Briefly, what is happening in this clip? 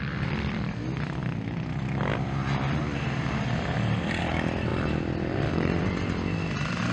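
Several motocross dirt bikes, two-strokes among them, revving hard and backing off as they climb and jump a dirt hill, the engine pitch rising and falling again and again.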